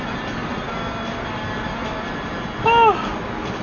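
Steady road and engine noise inside a moving car's cabin. About three seconds in, a short pitched sound rises and falls once.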